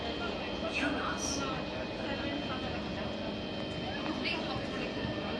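Singapore MRT train running, heard from inside the carriage: a steady low rumble of wheels on rails, with people's voices over it at times.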